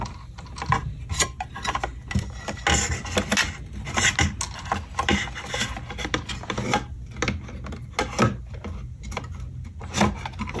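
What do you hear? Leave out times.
Hands fitting a black metal frame back into place over a battery and cables.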